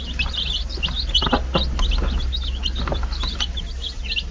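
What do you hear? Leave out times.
A brood of four-day-old chicks peeping continuously, many high cheeps overlapping at once, with a few short soft knocks among them.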